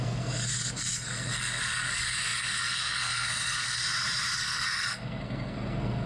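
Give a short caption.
Compressed air blowing from an air hose in two long hissing blasts.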